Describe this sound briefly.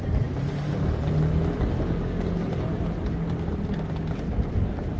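Busy pedestrian street ambience: a steady low rumble under a faint murmur of passers-by and scattered footsteps.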